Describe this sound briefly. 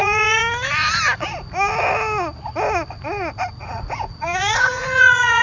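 Infant crying: a run of wailing cries.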